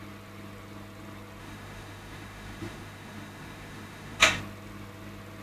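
Microwave oven running with a steady hum, with one sharp click about three-quarters of the way through.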